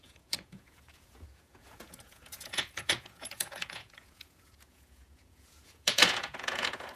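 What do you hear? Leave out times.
Scattered light metal clicks and knocks as a moped engine crankcase is handled.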